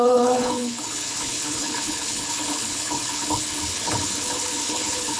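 Water running steadily from a sink tap while a face is rinsed, an even rush of water noise.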